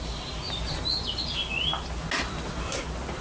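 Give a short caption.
Small birds chirping and twittering in the background, with a few sharp clicks scattered through.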